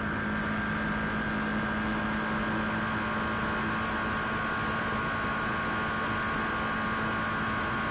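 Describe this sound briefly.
Onboard sound of a Sports 2000 racing car's engine, first held at high revs on a straight with strong wind rush.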